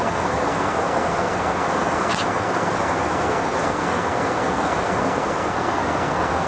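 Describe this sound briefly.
Steady rush of wind and road noise from a motorcycle ride, with the small bike's engine humming evenly underneath. A few faint ticks are scattered through it.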